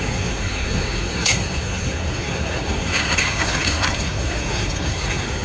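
Butter melting and sizzling faintly in a hot nonstick frying pan on a gas stove, with faint crackles a few seconds in. A single sharp click about one and a half seconds in.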